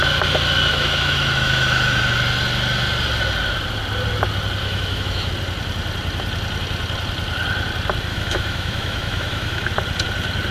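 Polaris Sportsman ATV engine running at low speed, its low hum dropping a little about three and a half seconds in and then holding steady, with a few faint ticks.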